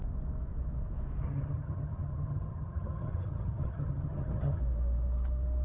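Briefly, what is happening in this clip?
1952 Willys Wagon under way, its engine and drivetrain running steadily.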